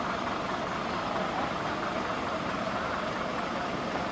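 Fire truck engine running steadily, an even, unbroken drone.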